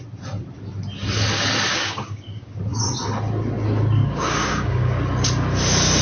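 A vaper drawing on a box mod and blowing out large clouds of vapour: several long, breathy rushes of air, about a second in, around four seconds and near the end, over a low steady hum.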